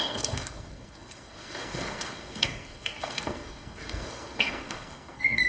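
Metal tools and parts clinking and clanking in a series of sharp knocks, with a brief metallic ring about five seconds in.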